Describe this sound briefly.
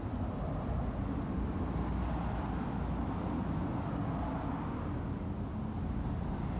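Road traffic: cars passing in a steady stream, each one swelling and fading as it goes by.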